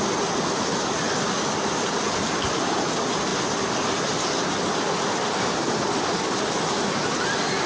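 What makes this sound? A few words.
background noise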